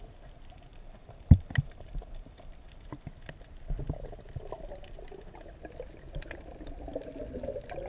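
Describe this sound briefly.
Muffled underwater sound picked up by a snorkeller's camera: water moving and gurgling around the housing.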